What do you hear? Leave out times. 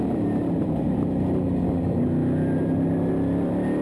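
Modified race car's engine heard from inside the cockpit, running continuously while lapping under caution.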